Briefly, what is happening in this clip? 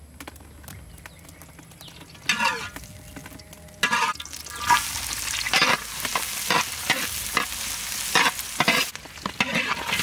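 Food sizzling in hot oil in a pan, with the clicks and knocks of a utensil stirring.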